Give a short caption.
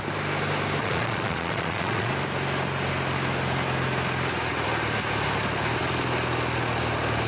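BMW R65's air-cooled flat-twin engine running steadily at road speed, under a constant rush of wind noise.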